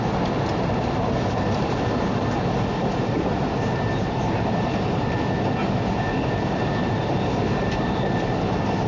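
Tohoku Shinkansen 'Hayate' train running, heard inside the passenger cabin: a steady rumble of wheels on rail with a thin, steady whine above it and a few faint clicks.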